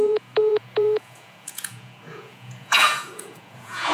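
Mobile phone call-ended tone: three short, evenly spaced beeps of one pitch, the sign that the other party has hung up. About three seconds in comes a short sharp rush of noise, and a softer one near the end.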